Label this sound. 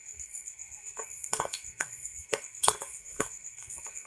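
spoon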